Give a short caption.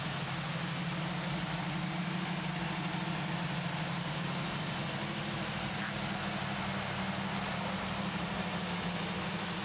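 Chevy 350 small-block V8 in a 1970 Toyota Land Cruiser FJ40 idling steadily.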